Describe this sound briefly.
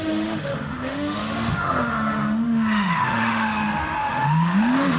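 Drift car engine revving up and dropping back again and again as the car slides, with tires squealing in long stretches during the drifts.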